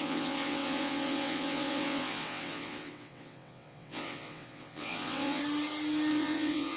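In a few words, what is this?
mixer grinder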